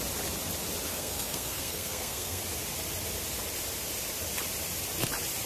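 Steady rush of flowing water, an even noise with no let-up, with two faint clicks near the end.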